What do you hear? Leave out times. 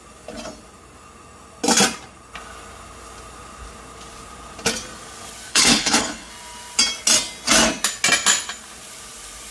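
Stainless steel stockpot and its lid clanking: scattered sharp metallic knocks and clatters.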